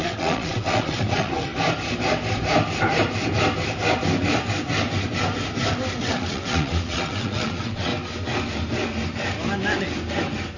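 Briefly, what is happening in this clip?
Handsaw cutting through a wooden shuttering plank in rapid, steady back-and-forth strokes.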